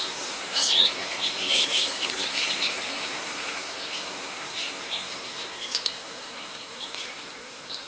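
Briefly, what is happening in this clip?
Small songbirds calling over a steady outdoor hiss.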